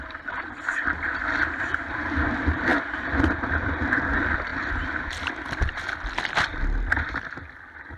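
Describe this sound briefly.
Broken surf washing and sloshing against a surfboard, heard from the board's nose close to the water.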